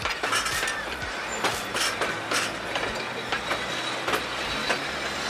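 Wooden railway passenger carriages rolling past, their wheels and running gear clicking and knocking irregularly over the rail joints above a steady low rumble.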